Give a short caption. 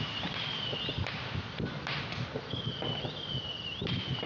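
Fireworks going off.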